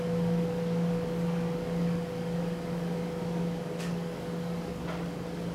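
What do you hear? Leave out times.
A sustained meditation tone: a steady low hum with a fainter higher overtone, starting suddenly and holding with a slight waver.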